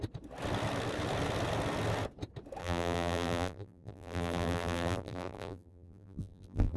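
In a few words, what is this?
sewing machine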